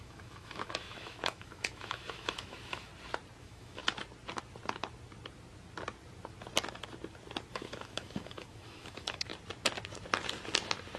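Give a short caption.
A cat pawing and biting at a gift package, its wrapping crinkling and crackling in irregular bursts, busiest in a few spells.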